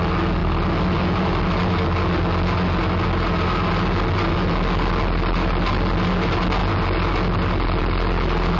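Engine of a snow-plowing vehicle running loud and steady while its blade pushes snow.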